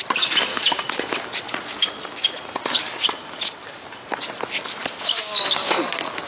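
Tennis balls bouncing on a hard court and struck by rackets: a string of sharp pops and knocks. About five seconds in, a short voice cry falls in pitch.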